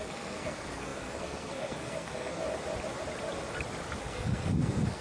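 Steady trickle of water running into a koi pond, with a short low rumble about four and a half seconds in.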